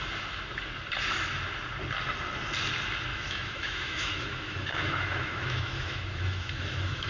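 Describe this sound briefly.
Ice skates scraping and carving on the rink surface, swelling and fading, with several sharp clacks of hockey sticks and pucks scattered through. A steady low hum runs underneath.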